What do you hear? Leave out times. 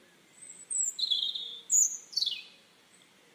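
Songbirds singing.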